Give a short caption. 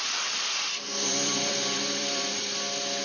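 CNC turret lathe running automatic machining cycles on metal parts with coolant spraying.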